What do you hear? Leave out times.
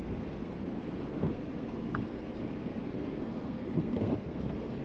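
Steady rumble of tyres and road noise inside a car driving on a wet highway, with a few light taps of rain on the windshield.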